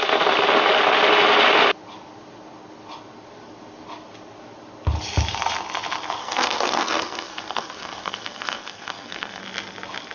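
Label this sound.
kettle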